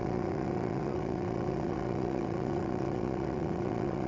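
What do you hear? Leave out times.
A steady engine hum holding a few fixed tones, with no breaks or changes in speed.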